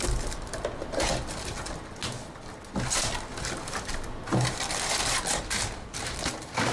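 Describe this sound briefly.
Cardboard trading-card hobby box being opened by hand and its card packs pulled out: irregular rustling, scraping and light tapping of cardboard and packs.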